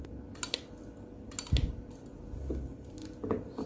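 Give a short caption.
Spring-loaded metal puller pliers clicking and clacking as they are handled and their jaws opened and closed.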